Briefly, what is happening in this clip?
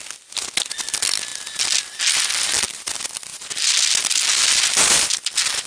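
Scattered light knocks and clicks of wooden boards and offcuts being handled and set down.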